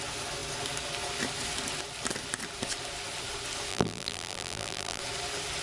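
Chicken and frozen vegetables sizzling steadily in a frying pan, with a few light clicks and one sharper knock about three and a half seconds in.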